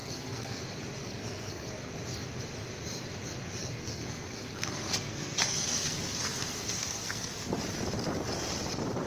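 Steady rushing noise of riding down a snow slope: wind buffeting the microphone of a moving camera, with the hiss and scrape of snowboard edges on the snow. It grows a little louder past the middle.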